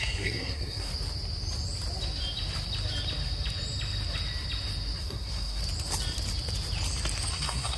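Steady high insect chorus, one unbroken tone, over a low rumble, with a few faint chirps. From about two-thirds of the way in, dry leaves rustle and crackle underfoot.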